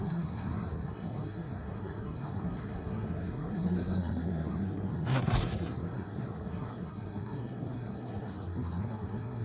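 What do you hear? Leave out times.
Road and engine noise heard inside a car cruising on a highway: a steady low drone of engine and tyres.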